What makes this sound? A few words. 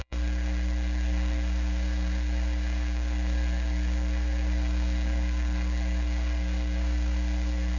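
mains hum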